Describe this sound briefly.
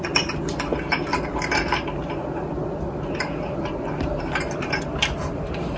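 Light clicks, taps and faint rustling as items are handled and moved about in a guinea pig cage, including a small wooden stool.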